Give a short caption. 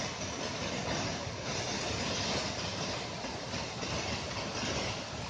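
Waterfall.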